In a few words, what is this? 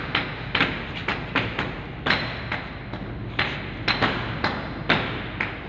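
hammer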